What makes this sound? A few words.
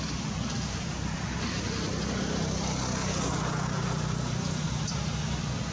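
traffic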